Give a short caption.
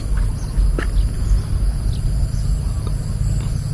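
Crickets and other insects calling steadily at several high pitches, over a low steady rumble.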